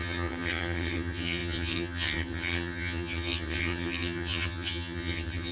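Steady rushing noise from riding a bike over asphalt: wind across the microphone and tyres rolling, with a few small ticks and rattles.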